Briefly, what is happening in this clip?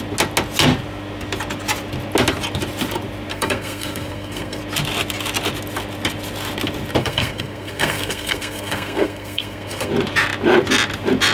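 Plastic and metal clicks, taps and knocks of an Amiga 500 Plus motherboard being handled and worked loose from its plastic case.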